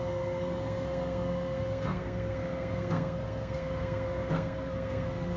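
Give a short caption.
Truck-mounted tree crane running steadily under a grapple saw, its engine and hydraulics holding one constant whining tone.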